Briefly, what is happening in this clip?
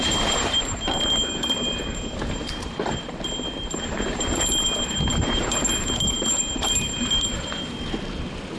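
A small bell on the mountain bike ringing continuously as the ride shakes it, one steady ringing note with brief breaks. Underneath are rumbling wind and trail noise on the microphone.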